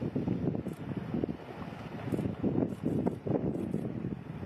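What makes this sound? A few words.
wind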